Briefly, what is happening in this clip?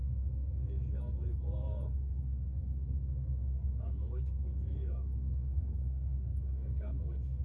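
Steady low drone of a semi-truck's diesel engine and road noise, heard inside the cab while cruising.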